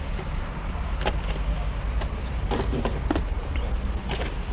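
Rubber air intake hose being worked off a turbocharger's inlet: a few faint knocks and rubs over a steady low rumble.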